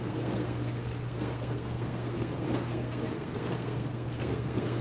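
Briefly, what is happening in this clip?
Pot boiling on the stove: a steady bubbling, watery noise over a steady low hum, with a few faint soft ticks.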